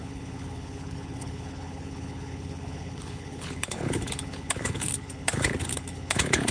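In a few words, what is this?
chainsaw starter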